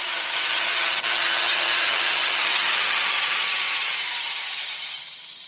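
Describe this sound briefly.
A loud rushing hiss with a faint tone gliding downward.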